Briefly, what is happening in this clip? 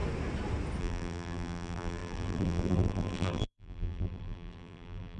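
Large diesel bus engine running loud and close.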